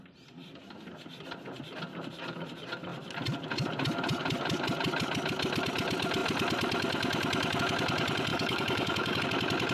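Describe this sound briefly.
Small diesel water-pump engine being hand-cranked into life.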